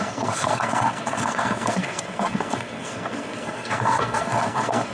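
A hand rummaging in a tightly packed cardboard box of trading cards: cards and cardboard scraping and rustling, with irregular knocks, the sharpest about four seconds in.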